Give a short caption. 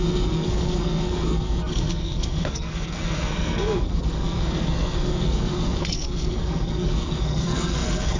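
A steady low mechanical drone throughout.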